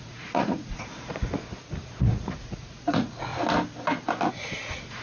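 Scattered knocks, taps and light clatter of things being handled close to the microphone, with one louder thump a little over one and a half seconds in.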